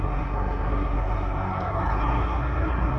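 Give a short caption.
White 8900 combine running steadily in the wheat.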